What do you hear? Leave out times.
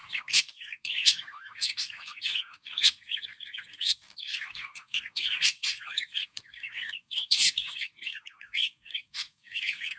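Budgerigars warbling: a continuous stream of chattering chirps with many sharp clicks mixed in.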